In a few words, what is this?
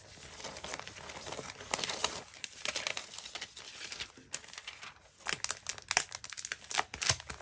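plastic packaging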